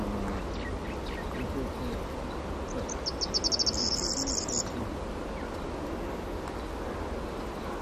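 A high, rapid chirping trill of about ten pulses a second, lasting about two seconds midway, over a steady low outdoor rumble. A brief low hum with a few overtones comes just after the start.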